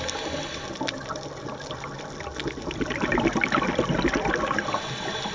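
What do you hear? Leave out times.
Scuba diver breathing underwater through a regulator.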